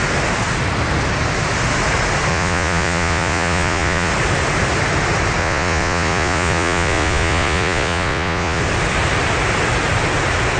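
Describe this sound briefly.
Steady, loud rush of floodwater pouring over a dam's spillway and churning in the pool below, the river running high after heavy rain.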